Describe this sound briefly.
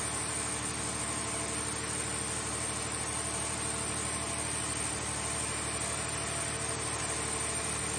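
Gasoline engine of a mobile car-scrap baler running steadily, driving its hydraulics as the grab arm loads a car body.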